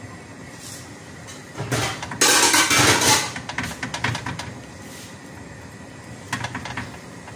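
A ceramic bowl and a basting brush clattering and scraping against a metal baking tray as chicken pieces are brushed with sauce. The loudest clatter comes about two and a half seconds in and lasts about a second, with a shorter rattle near the end.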